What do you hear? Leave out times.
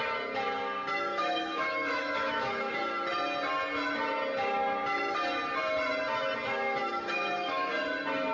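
Church bells being rung in changes.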